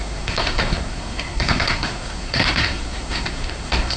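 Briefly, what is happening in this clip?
Computer keyboard typing in quick bursts of keystrokes.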